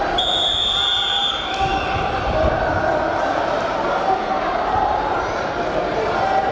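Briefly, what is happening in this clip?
Referee's whistle.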